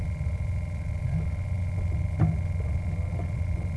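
Steady low engine rumble with a thin, steady high whine over it, and a short knock about two and a half seconds in.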